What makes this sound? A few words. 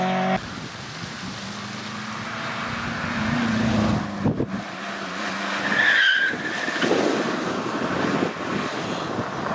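race car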